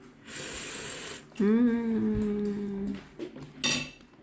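A short hiss of breath-like noise, then a voice humming a long, steady 'mmm' on one pitch for about a second and a half, then one sharp metallic clink near the end.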